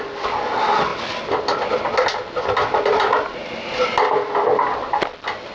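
Adjustable wrench working on the end plug of an aluminium heating radiator: irregular metal clinks and knocks, a few ringing briefly, over rubbing and scraping as the plug is turned loose.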